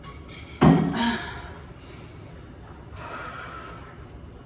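A woman's sharp gasp just after a drink of water, about a second in, then a long breath out about three seconds in, as she catches her breath after an exercise round.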